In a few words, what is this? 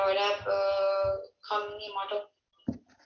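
voice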